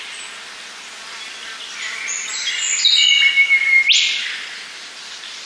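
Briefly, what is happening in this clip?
Australian golden whistler singing: two phrases, each a run of clear whistled notes ending in a loud, sharply rising whip-crack.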